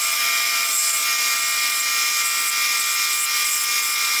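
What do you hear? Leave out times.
Belt sander running, with a small metal lead-screw mount held against the moving belt and ground to a rounded radius.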